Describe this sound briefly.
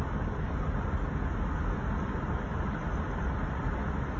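Car driving along a city road: steady rumble of tyres and engine.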